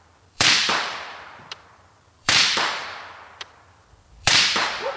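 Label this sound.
suppressed rifle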